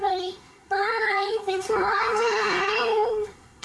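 A young girl's high voice singing a short tune: a brief phrase, then a longer one ending in a long held note that stops about three and a half seconds in.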